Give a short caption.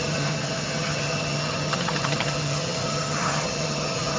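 A steady hum made of several held tones.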